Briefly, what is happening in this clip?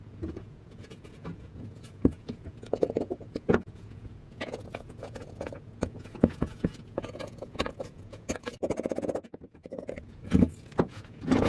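Rusted steel helmet and its metal front badge being handled and taken apart: scattered metallic clinks, taps and scrapes.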